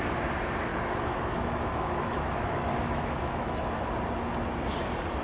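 Steady low rumble of distant engines, with a faint steady hum and a few faint clicks about four and five seconds in.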